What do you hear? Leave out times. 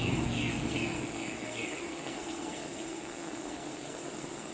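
A bird calling faintly.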